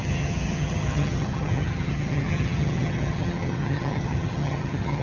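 Double-stack intermodal train's well cars passing at speed: a loud, steady noise of steel wheels rolling on the rails.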